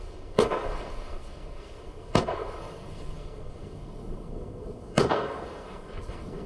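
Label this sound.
firework cake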